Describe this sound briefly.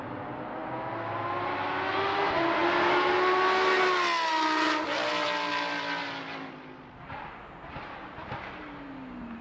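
2018 Lamborghini Huracán Super Trofeo EVO race car's 5.2-litre naturally aspirated V10 revving up hard.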